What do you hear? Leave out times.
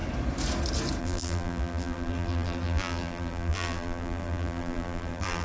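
A marker stick scratching short strokes on a steel plate along a steel rule, several separate strokes, over a steady low hum.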